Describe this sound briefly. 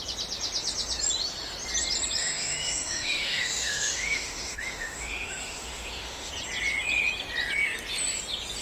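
Songbirds singing and calling, many overlapping chirps and short phrases.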